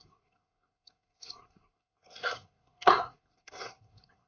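A spatula stirring paneer cubes through a milky masala gravy in a pan, in four short strokes spread over a couple of seconds, the third the loudest.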